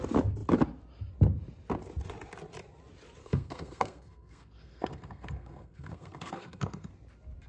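Small cardboard box being opened and handled, with rustling and several light knocks as the power adapter and its cords are lifted out.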